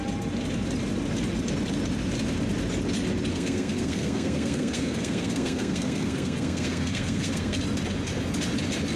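Freight train's diesel locomotives passing close by: a steady heavy engine rumble with wheels clicking rapidly over the rail joints.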